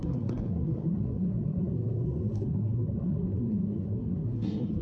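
Steady low rumble of a car driving on the road, heard from inside the car through a dashcam, with a short hiss about four and a half seconds in.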